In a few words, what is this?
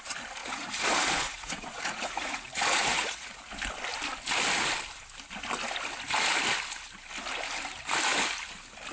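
water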